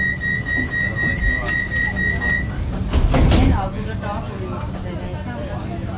neoscenes: train to Regent Station